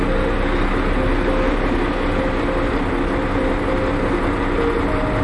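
Diesel engines of a large Hitachi hydraulic excavator and a Volvo articulated dump truck running steadily while the excavator digs to load the truck.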